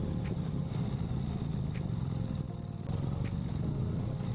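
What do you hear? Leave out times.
Triumph Speed Twin's parallel-twin engine running steadily as the motorcycle rides over a stony, bumpy dirt track, with frequent knocks and clatter from the rough surface.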